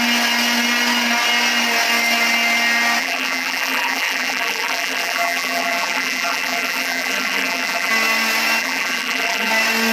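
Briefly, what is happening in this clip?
Steady motor running for a paint spray gun, with a hum of several even tones.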